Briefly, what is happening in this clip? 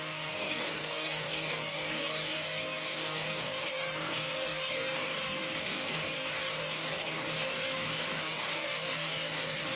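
Liquid-cooled engine of a Challenger light-sport aircraft running at low power, over a steady hiss.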